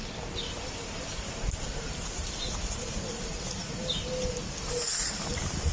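Fallow deer grazing close by, faintly tearing and chewing grass, with a few faint bird chirps.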